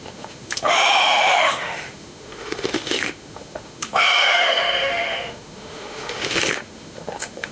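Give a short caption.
A person loudly slurping clam noodle-soup broth from a ladle.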